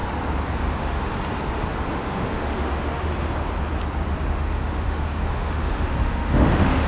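City street ambience: a steady low rumble of traffic, with something louder passing near the end.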